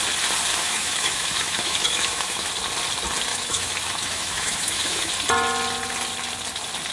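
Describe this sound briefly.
Dried anchovies sizzling in shallow hot oil in an aluminium wok while a metal spoon stirs them; the sizzle slowly dies down as the fish dry out.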